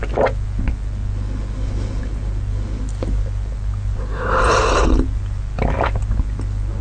Drinking from a mug
Drinking liquid from a mug. Recorded with AT 2035.